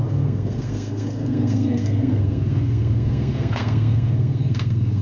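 A steady low rumble under banana fritters sizzling in hot oil in a wok, with a couple of sharp metal clicks of tongs about three and a half and four and a half seconds in.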